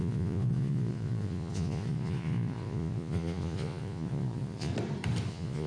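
A steady low rumble with about a dozen sharp, short clicks in small clusters starting about one and a half seconds in.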